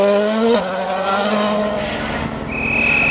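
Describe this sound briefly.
M-Sport Ford Fiesta World Rally Cars at racing speed on a snow stage, their turbocharged four-cylinder engines revving up and dropping back again and again through gear changes.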